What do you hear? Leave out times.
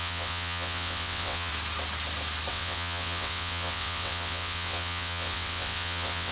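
Steady, loud drone of the rig's engine, with the hiss of water jetting out of a drill bit as a downhole motor and bit are test-run at the surface.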